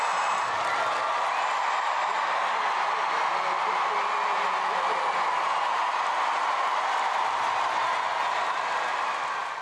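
Large arena crowd cheering and applauding steadily after a gymnastics routine.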